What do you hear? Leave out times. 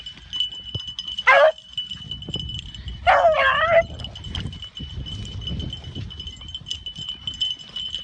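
Hunting beagles baying on a rabbit's line.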